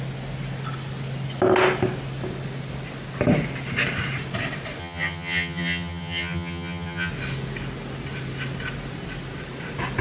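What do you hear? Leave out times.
Small paintbrush strokes on a miniature wooden cabinet, a faint scratchy brushing with light ticks from the handled wooden parts.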